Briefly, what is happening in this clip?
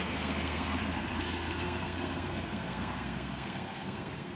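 A road vehicle passing.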